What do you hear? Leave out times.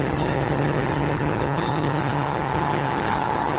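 Rocky Mountaineer passenger train rolling past on the track: a steady rumble of wheels on rail.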